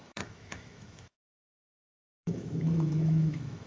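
A person humming a steady, low "mmm" for about a second near the end, after a stretch of near silence broken by a few faint clicks.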